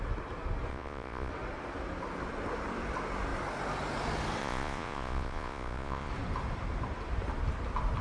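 A car drives up and passes close by, its tyre and engine noise swelling to a peak about halfway through and then fading. A horse-drawn carriage's hooves clip-clop faintly on the street, becoming clearer near the end.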